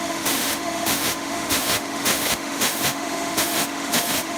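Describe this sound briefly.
Gravity-feed HVLP spray gun hissing as it sprays paint, over a steady motor hum from the air supply.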